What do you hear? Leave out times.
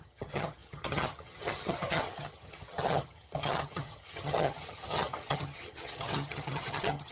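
Irregular knocks and shuffling of boots and boards.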